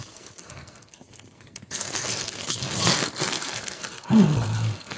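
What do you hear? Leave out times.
Paper towel being torn off a roll and crumpled in the hand.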